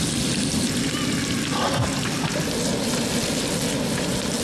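Sliced mushrooms and onions sizzling in bubbling butter in a frying pan: a steady crackling hiss, with a couple of small clicks around the middle.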